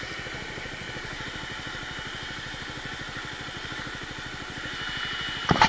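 Voge Trofeo 300 ACX motorcycle's single-cylinder engine idling with a steady, even pulse. Near the end, a short burst of knocks and scrapes close to the microphone as a gloved hand handles the helmet camera.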